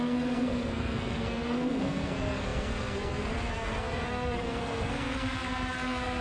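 Motor and propeller of a radio-controlled aircraft in flight: a steady buzzing tone that wavers in pitch a little past one and a half seconds in, with wind rumble underneath.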